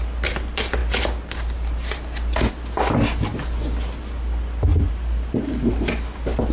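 A deck of round oracle cards being shuffled by hand: a run of quick, irregular clicks and taps as the cards slide and slap together. There is a low knock a little before five seconds in.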